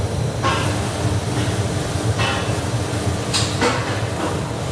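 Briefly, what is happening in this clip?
Workshop machinery running with a steady low rumble, and steel boiler tubes clanking against each other and the rack a handful of times.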